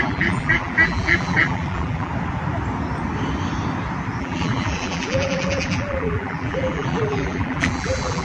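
A duck quacking in a quick series of about seven calls in the first two seconds, over steady outdoor background noise. Around the middle a rapid high trill follows, and lower cooing bird calls come in near the end.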